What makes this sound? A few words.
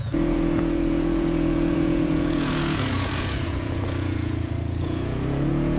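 ATV engine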